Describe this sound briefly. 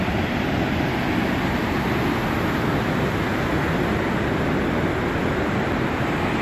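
Flood water pouring through a hydro dam's spillway into whitewater rapids: a loud, steady rushing noise with no let-up.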